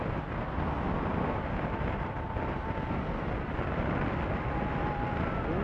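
Motorcycle riding at steady cruising speed: wind rushing over the microphone together with the Honda CB500F's parallel-twin engine running, an even, unbroken noise.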